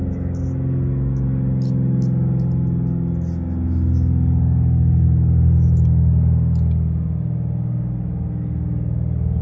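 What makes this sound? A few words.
drone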